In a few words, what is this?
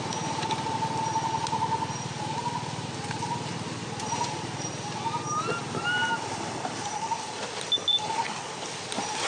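monkey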